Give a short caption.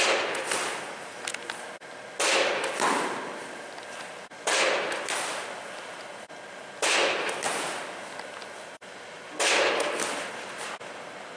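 Baseballs striking a catcher's gear and mitt as he blocks them during a blocking drill.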